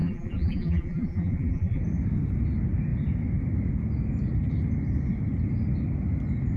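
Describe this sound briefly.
Steady low outdoor rumble under a faint steady high hum.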